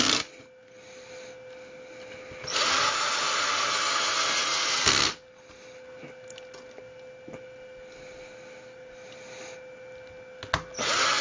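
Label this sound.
screw gun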